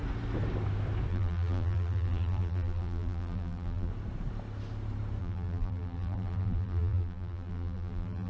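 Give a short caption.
Off-road four-wheel-drive vehicle driving on a sand track, heard from outside on its body: engine running with tyre and wind noise.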